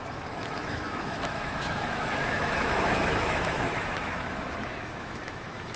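A motor vehicle passing close by on the street. Its noise swells to a peak about three seconds in, then fades.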